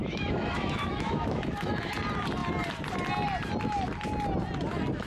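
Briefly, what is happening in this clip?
Several people at a youth baseball game shouting and cheering at once, voices overlapping and rising and falling, as a batted ball is run out to first base.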